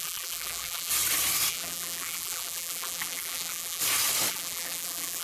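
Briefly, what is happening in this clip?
Kitchen tap running onto boiled chicken livers in a plastic colander, the water splashing into a stainless steel sink.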